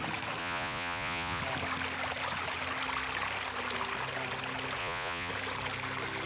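Shallow water running over a rock and through grass, a steady rush.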